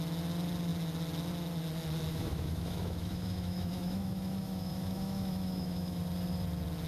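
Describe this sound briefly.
Blade 350 QX quadcopter's electric motors and propellers whining steadily as heard from the onboard camera, the pitch drifting up and down with throttle changes.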